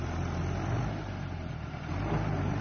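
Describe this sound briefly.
Mahindra tractor's diesel engine labouring as it pulls a loaded trolley through loose sand, its rumble rising and falling with the effort.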